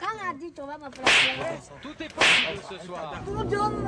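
Two loud, sharp, noisy cracks about a second apart, like whip cracks or slaps, between brief voice sounds.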